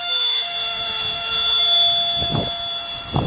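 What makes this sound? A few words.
RC model jet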